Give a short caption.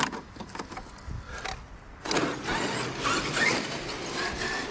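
Traxxas X-Maxx electric RC monster truck: a run of sharp clicks and knocks.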